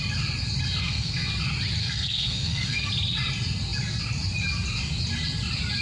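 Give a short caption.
Forest ambience: many short bird chirps and calls throughout over a steady high insect drone, with a constant low rumble underneath.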